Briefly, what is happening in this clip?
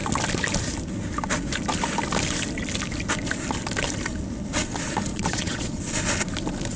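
Gritty sand-cement crumbling and breaking up into water, with many irregular sharp cracks and crunches amid wet noise.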